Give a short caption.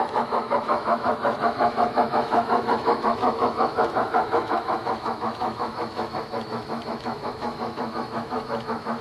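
Steam locomotive exhaust chuffs from a Wheeltappers DCC sound decoder in a Bachmann 9F model, played through a megabass speaker in the tender, beating fast and evenly as the model runs.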